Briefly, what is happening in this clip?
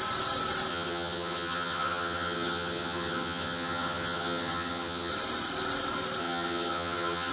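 Reciprocating saw running steadily, cutting through a vehicle's exhaust pipe for a muffler delete.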